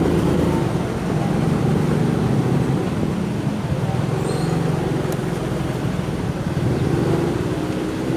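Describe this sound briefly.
City street traffic heard from a moving motorcycle in slow traffic: the bike's small engine running steadily under the general noise of surrounding cars.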